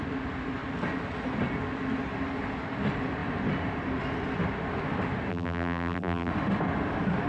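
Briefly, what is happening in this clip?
Railway flat wagons rolling slowly past during shunting, their wheels knocking irregularly over the rail joints.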